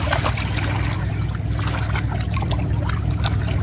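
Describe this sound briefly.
Dogs wading and splashing in shallow lake water over stones: small irregular splashes and trickles over a steady low rumble.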